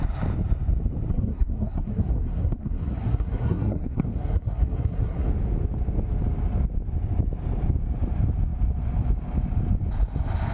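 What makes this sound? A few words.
wind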